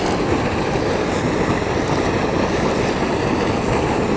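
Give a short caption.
Steady rush of water pouring out of a spillway outlet and churning into the pool below.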